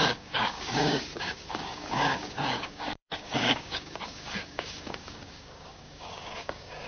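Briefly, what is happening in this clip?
Dachshund panting hard in short, uneven breaths.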